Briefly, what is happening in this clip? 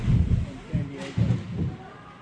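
Ice hockey players and the puck banging against the rink boards and glass.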